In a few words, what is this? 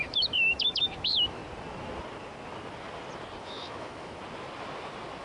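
bird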